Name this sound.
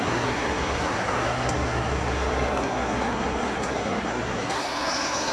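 insects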